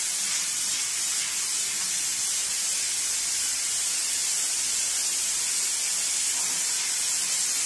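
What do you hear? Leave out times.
Water spraying steadily from a hand-held sink spray nozzle onto a gum-oil print, washing off the excess oil ink of the first layer.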